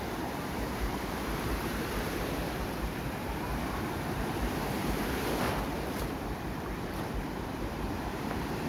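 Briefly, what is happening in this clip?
Sea surf washing steadily onto a beach.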